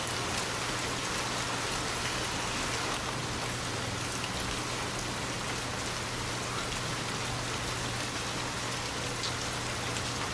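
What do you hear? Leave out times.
Steady rain falling on a hard surface, with a few distinct drop hits and a low steady hum underneath.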